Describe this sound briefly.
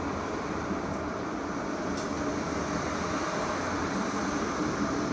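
SGP E1 tram with a C3 trailer running along the track.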